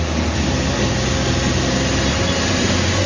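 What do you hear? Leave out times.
Motorcycle engine running steadily at road speed, heard from on the bike with wind rush over it; its note rises slowly in places.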